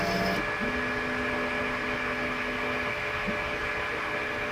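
Stepper motors of a Rat Rig 3D printer humming as the toolhead moves to probe the bed for Z-tilt levelling. It is a steady electric hum whose pitch changes as the moves change: a low tone stops about half a second in, and a slightly higher tone runs from about one to three seconds in.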